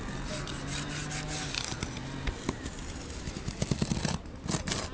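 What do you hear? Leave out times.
Kitchen knife slicing along the fin edge of a California halibut on a plastic cutting board, the blade scraping and clicking over the fin bones.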